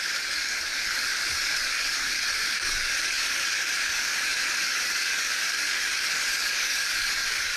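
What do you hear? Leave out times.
Whitewater rapids rushing around a kayak as it runs them: a steady hiss of broken water, with a few short knocks.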